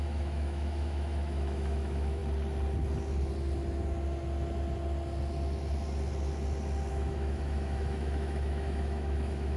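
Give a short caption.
Compact excavator's diesel engine running steadily under load, a constant low drone, as the machine works its way up a steep slope.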